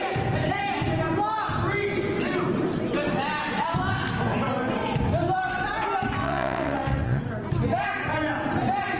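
Voices of players and spectators calling out, echoing in a gymnasium, with a basketball bouncing on the court floor.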